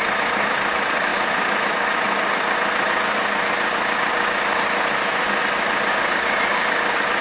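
Steady, even background noise with no distinct events, like a low outdoor hum.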